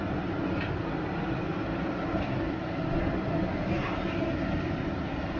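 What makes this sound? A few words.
rumble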